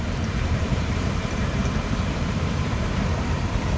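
Hot rod coupe's engine running at a slow crawl as it rolls past, a deep, uneven note, with the engines of the classic cars behind it running underneath.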